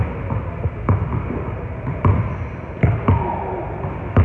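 Basketballs bouncing on a hardwood gym floor, about six irregular thuds that echo in the large hall.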